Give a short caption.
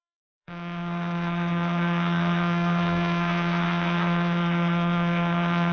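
Radio pulses of the millisecond pulsar PSR J0437-4715 turned into sound: a steady low buzzing drone with many overtones.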